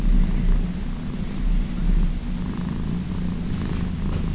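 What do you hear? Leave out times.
Grey Scottish Fold cat purring steadily, a low continuous rumble, while it is stroked by hand.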